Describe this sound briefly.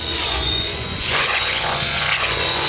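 Electric Mikado Logo 600 RC helicopter flying 3D on a 12S pack: a steady high-pitched motor and drivetrain whine over the chopping whoosh of the rotor blades, which sweeps up and down again and again as the helicopter passes and turns.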